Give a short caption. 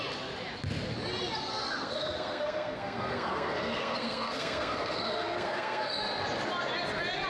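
Basketball game sounds echoing in a large gym: a ball dribbling on the court, with voices calling out throughout.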